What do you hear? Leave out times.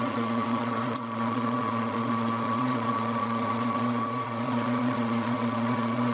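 Metal lathe running steadily under power, its motor and gear train humming and whining, while a single-point tool cuts threads on a spinning steel rifle barrel blank.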